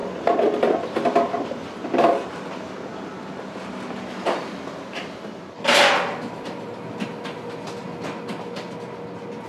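Metal baking trays clattering and knocking, with a louder scrape about five and a half seconds in and a run of light clicks later, over a steady machine hum.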